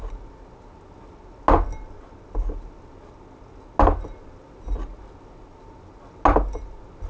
Sound effects > Objects / House appliances
CERMHndl-Blue Snowball Microphone, CU Bowl, Ceramic, Pick Up, Put Down Nicholas Judy TDC
A ceramic bowl picking up and putting down.